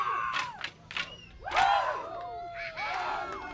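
Men's group yells during a Chuukese stick dance. There are several loud shouts that rise and fall in pitch: one at the start, one about one and a half seconds in with a held note after it, and another about two and a half seconds in. A few sharp clacks of the dancers' sticks fall between them.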